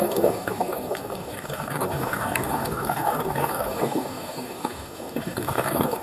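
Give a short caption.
Scuba regulator breathing underwater.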